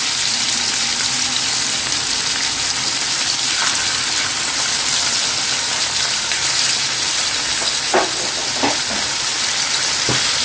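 Fish, onion and tomato frying in oil in a frying pan, a steady sizzling hiss. A few short knocks come in the second half.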